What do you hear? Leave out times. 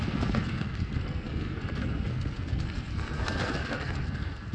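Electric mountain bike ridden fast down a dirt forest trail covered in dry leaves: wind buffeting the camera microphone over the steady rumble of the knobby tyres on dirt and leaves.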